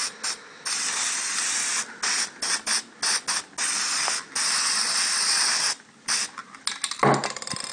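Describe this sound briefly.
Aerosol spray paint can sprayed through a stencil: a few quick short bursts.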